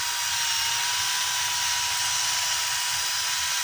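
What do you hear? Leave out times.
Electric drill running steadily at high speed, spinning a thin steel rod while a strip of sandpaper is held against it, with a steady high whine.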